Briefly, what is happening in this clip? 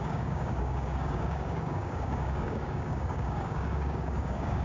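Saen Saep Canal passenger boat's engine running steadily and loud under way, with a constant rush of water and wind.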